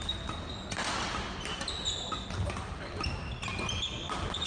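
Badminton doubles rally: rackets smacking the shuttlecock several times, the sharpest hit about a second in, with shoes squeaking in short chirps on the wooden court floor.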